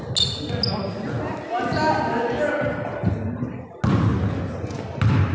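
A basketball bouncing on a hardwood gym floor, with sharp thuds about half a second in and again near the end. Voices of players and spectators echo through the hall.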